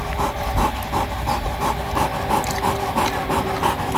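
A dog panting rapidly, about three pants a second, out of breath after chasing down and killing a raccoon.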